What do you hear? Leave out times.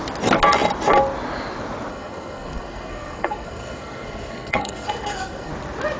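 Metal parts of an antique gramophone clinking and knocking as they are handled.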